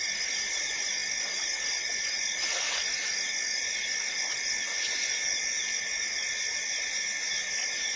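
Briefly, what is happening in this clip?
Dense, steady high-pitched chorus of night insects, shrilling without a break.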